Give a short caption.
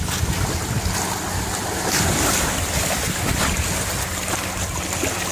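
A boat engine drones steadily while water rushes and splashes against the hull and around a swordfish hauled alongside, with wind buffeting the microphone.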